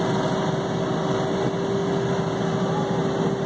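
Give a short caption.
John Deere 3720 compact tractor's three-cylinder diesel engine running steadily under load while it drives a rotary cutter (bush hog) through tall grass, heard from inside the tractor's cab.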